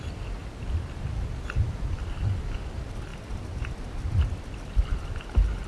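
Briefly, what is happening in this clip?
Paddle strokes in the water and water lapping against a stand-up paddle board.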